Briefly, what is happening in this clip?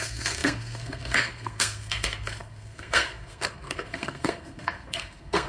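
Hot Wheels blister pack being opened by hand: the plastic bubble and cardboard card crackle and tear in a string of sharp, irregular snaps and rustles.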